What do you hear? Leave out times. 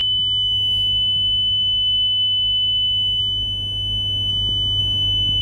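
Steady 3000 Hz pure tone from two phones running tone-generator apps about a metre apart.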